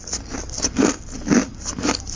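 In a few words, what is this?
freezer frost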